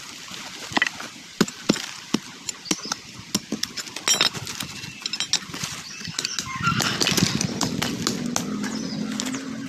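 Small hand hoe chopping and scraping into stony soil around a shrub's roots: irregular sharp clicks and knocks of the metal blade against stones and earth. A low steady hum comes in about two-thirds of the way through.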